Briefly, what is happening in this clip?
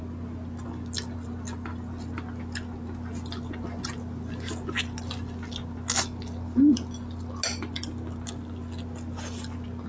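Close-miked eating sounds of two people eating boiled chicken with their hands: scattered wet mouth clicks, smacks and chewing.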